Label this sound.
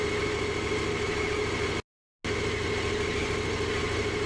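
motorcycle engine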